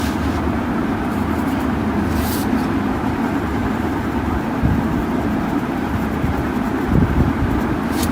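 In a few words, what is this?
pencil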